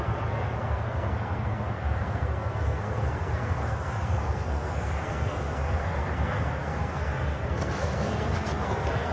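Steady wind rumble on the microphone while an RC Cessna 182 model lands. A light crackle of its wheels rolling on the asphalt runway starts about seven and a half seconds in.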